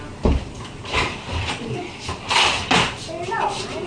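Kitchen handling noises around a glass mason jar and cooktop: a dull thump about half a second in, then rustling and a sharp click near three seconds.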